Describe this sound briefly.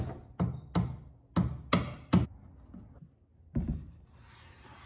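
Light clicks and taps of thin wooden trim strips and a small hand tool against a glass cabinet door, over a steady low hum.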